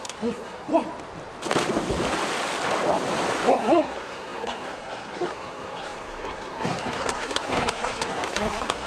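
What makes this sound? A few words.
swimming splash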